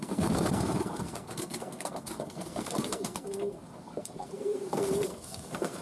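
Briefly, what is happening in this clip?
Fantail pigeons cooing.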